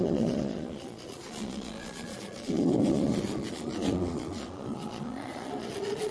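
Coloring in on a paper workbook page: uneven rubbing strokes of the colouring tool on paper, loudest about three seconds in.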